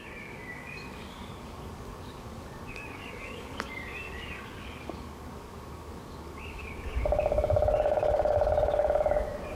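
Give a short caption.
Wild birds singing and chirping, fading in from silence.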